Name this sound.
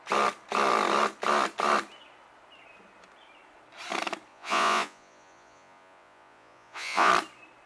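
drill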